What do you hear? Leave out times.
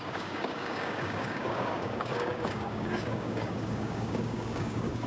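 Electric trolley car running on track, with steady wheel-on-rail noise.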